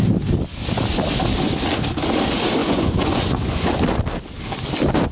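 Snowboard riding and sliding through snow, a loud rough rushing and scraping, with wind buffeting the handheld camera's microphone. The noise dips briefly about three and a half seconds in.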